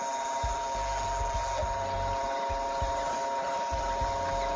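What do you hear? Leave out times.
Scroll saw running with a steady whine, its blade cutting through plywood that has a paper template glued on.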